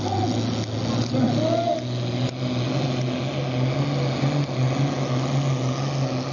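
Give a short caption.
Diesel farm tractors pulling a weight sled, one after the other. The first engine works steadily under load with a high whine above it.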